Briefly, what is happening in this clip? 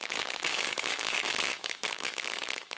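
Black Cat 200 g consumer firework fountain spraying red and green glitter sparks with a loud, dense hiss full of crackling pops.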